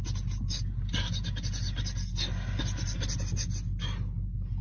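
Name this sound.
rubbing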